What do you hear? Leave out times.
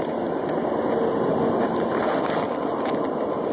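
Rubbing and rustling of a handheld phone being carried while walking, over a steady background rumble.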